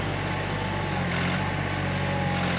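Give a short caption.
Tractor engine running steadily, its pitch shifting a few times, with a few separate knocks and clunks over it.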